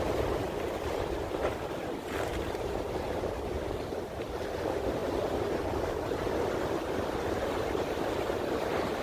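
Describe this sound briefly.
Choppy channel water washing and splashing against the stone blocks of a jetty.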